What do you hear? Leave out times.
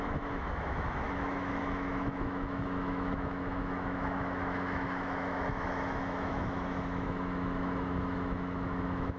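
Fiat Abarth 595's 1.4-litre four-cylinder exhaust droning steadily at motorway cruise. Heavy wind and road noise come through a microphone mounted by the rear number plate.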